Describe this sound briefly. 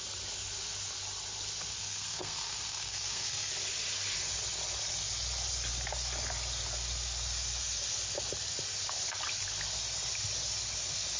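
A bath fizz bomb dissolving in a tub of water: a steady fizzing hiss, with small splashes and knocks as hands work it in the water.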